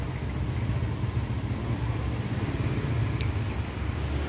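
Motorcycle engine running steadily, a low even rumble, with a faint short tick about three and a half seconds in.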